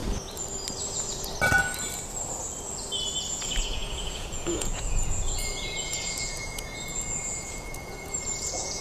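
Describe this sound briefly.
Birds chirping for the first part.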